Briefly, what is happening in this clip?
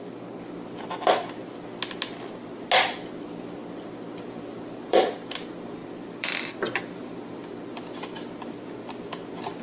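A plastic cup and wire handled and worked by hand.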